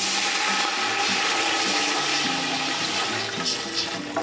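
Water poured in a steady stream into a large stainless steel stockpot, splashing onto sautéed shallots and onion; the pour tails off near the end.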